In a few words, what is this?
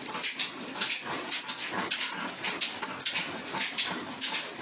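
diesel engine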